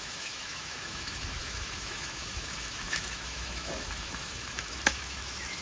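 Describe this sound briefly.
Beaten eggs frying in a pan: a steady sizzle with a few scattered pops.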